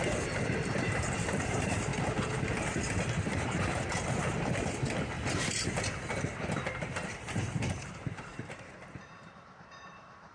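A train rolling past, its wheels clattering over the rail joints, fading away over the last few seconds.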